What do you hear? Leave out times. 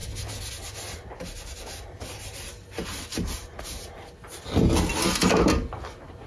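Hand rubbing oil over the steel blade of an antique crosscut saw.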